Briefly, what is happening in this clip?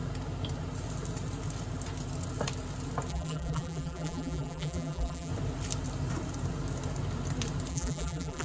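Hamburger patties sizzling in oil in a frying pan, with crackles of spattering fat and a few light knocks as a spatula turns them and the pan is covered. A steady low hum runs underneath.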